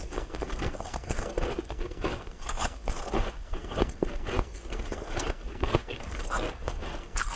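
A person biting into and chewing a packed block of freezer frost: a dense run of sharp, crisp crunches, several a second, as the icy frost breaks between the teeth.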